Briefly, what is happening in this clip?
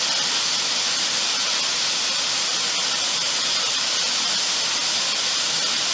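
Waterfall rushing steadily down a rocky gorge, a constant roar of falling water.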